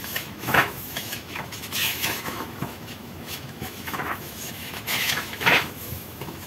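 Pages of a paperback comic book collection being turned by hand: several soft, faint paper rustles and flicks.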